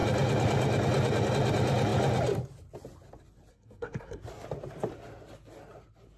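Electric sewing machine stitching a hem through heavy cordura-type fabric, running steadily and stopping suddenly about two and a half seconds in. After that, quieter rustling and light knocks as the fabric is handled and pulled off the machine.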